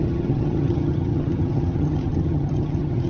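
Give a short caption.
Fiat 126p's air-cooled two-cylinder engine running while the car is driven, heard from inside the cabin: a loud, steady drone.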